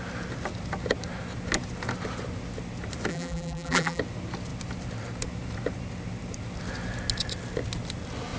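Scattered clicks and small rattles of test-lead clips and connectors being handled and moved from one fuel injector's connector to the next, over a steady low hum.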